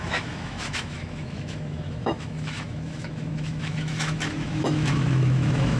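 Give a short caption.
Fine sand poured through a paper funnel into a metal exhaust pipe, filling it before bending: a hissing rush with a low hollow rumble that swells and fades several times as the pouring comes and goes.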